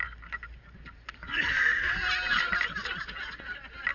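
A man gagging and coughing hoarsely while doubled over after swallowing something in an eating challenge, loudest for a second or so from about one and a half seconds in.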